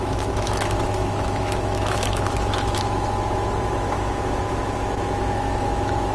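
Plastic grow bag crinkling and crackling as a pioppino mushroom cluster is pulled free and handled, over a steady machine hum; the crackling stops about three seconds in.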